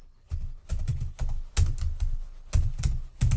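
Typing on a computer keyboard: a quick, irregular run of about a dozen keystrokes, each with a dull low thud.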